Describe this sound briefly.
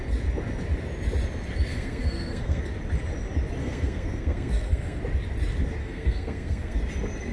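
Passenger train coaches rolling past close by: a steady rumble with repeated wheel thumps over the rail joints. A faint, steady high wheel squeal runs underneath, with short sharper squeals now and then.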